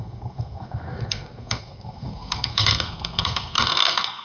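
Clear transfer tape being peeled off a vinyl decal on a stainless water bottle, crackling and crinkling in small scattered clicks that come thicker in the second half.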